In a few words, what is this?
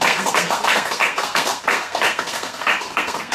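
applause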